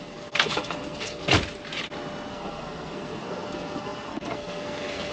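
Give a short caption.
Electric pot hauler on a small boat winding in a crab pot's rope, with a steady motor whine over a low rumble.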